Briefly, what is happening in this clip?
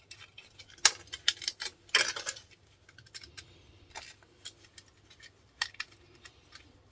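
Clicks, rattles and knocks of small plastic and metal electrical parts being handled and dismantled with a screwdriver.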